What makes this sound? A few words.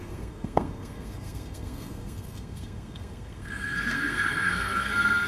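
hub motor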